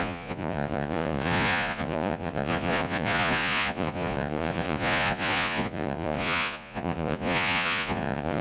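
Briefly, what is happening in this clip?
Fireworks going off in quick succession: a dense, continuous crackle of bangs and pops.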